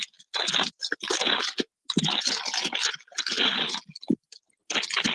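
Clear plastic wrapping crinkling as it is pulled off a rolled bundle of plastic drill bags, in several separate rustling bursts.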